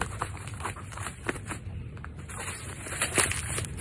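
Bubble wrap and packing tape crinkling and crackling in irregular clicks as a tightly taped parcel is cut and pulled open by hand, loudest near the end.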